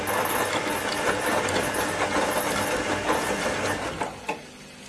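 Zanussi ZWF 1621 W washing machine taking in water for a rinse: a steady rush of water into the drum that stops sharply about four seconds in, followed by a single click. A faint hum runs underneath.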